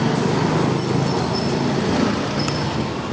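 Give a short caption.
Steady low rumble of distant motor traffic.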